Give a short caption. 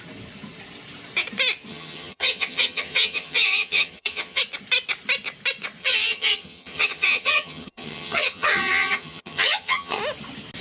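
Monk parakeet chattering in a quick run of short squawks and gliding, pitched calls, over a steady hiss of running shower water.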